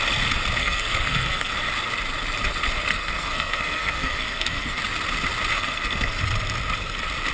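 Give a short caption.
Dog sled runners gliding over packed snow, a steady hiss that stays even throughout.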